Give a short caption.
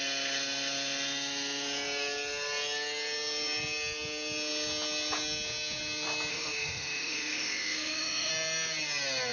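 Washing-machine motor, torn loose from its wrecked washer, running flat out with a steady whine and occasional rattles.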